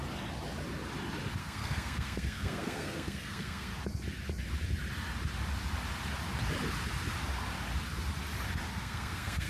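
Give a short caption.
Wind buffeting the microphone as a steady low noise, with scattered light taps of footsteps on the pier walkway.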